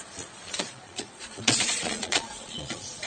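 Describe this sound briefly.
Scattered clicks, knocks and rustles of a child moving about and settling onto a wooden chair.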